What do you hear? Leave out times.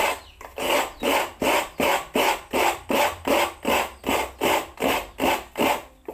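Coconut flesh being grated on a bench-mounted coconut grater (kudkuran).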